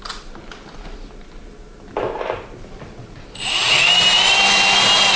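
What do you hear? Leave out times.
Cordless drill driving a lag screw through a projector ceiling mount into a joist.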